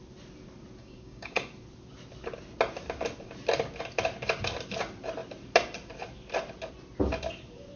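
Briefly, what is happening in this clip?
Irregular small clicks and taps of hands handling hard plastic and metal parts inside an open desktop PC case.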